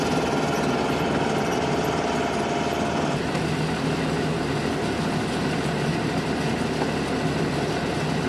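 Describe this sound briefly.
Loud, steady engine noise of jet aircraft and ground equipment on a flight line.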